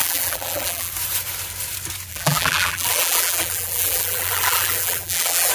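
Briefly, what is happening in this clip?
Dry, dyed cornstarch pieces being crushed into powder, crackling and crunching in quick runs.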